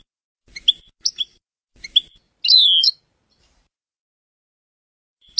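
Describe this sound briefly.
European goldfinch calling: short, high chirps in loose runs with pauses between them, and now and then a longer note that slurs downward.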